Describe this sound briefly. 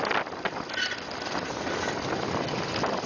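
Iceboat runners hissing and scraping over rough ice at speed, with many short crackles, under heavy wind buffeting the microphone.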